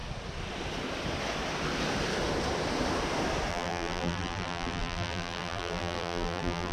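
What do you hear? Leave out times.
Ocean surf breaking and washing up on a sandy beach, swelling and easing as each wave comes in. Wind rumbles on the microphone throughout.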